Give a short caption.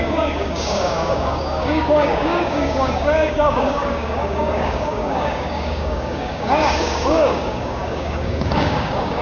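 People talking in an echoing gymnasium.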